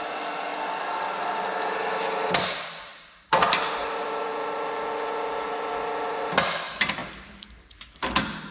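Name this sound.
pipe expander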